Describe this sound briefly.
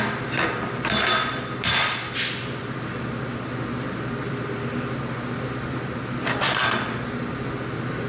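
Scattered sharp metallic knocks and clinks from handling steel screw clamps on a steel pipe and setting a long level on and off it, over a steady low hum.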